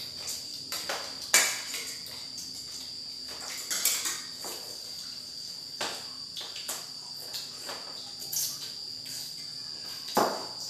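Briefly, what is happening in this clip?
Spoons and forks clinking and scraping against ceramic plates during a meal: scattered sharp clicks.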